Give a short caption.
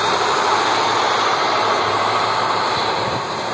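Several school buses driving off one after another, their engines running as they pull away, the sound swelling and easing as each bus goes by.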